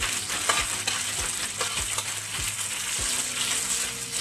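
Sliced chillies, shallots, garlic and lemongrass sizzling in hot oil in a wok while a spatula stirs them, scraping against the wok a little under twice a second.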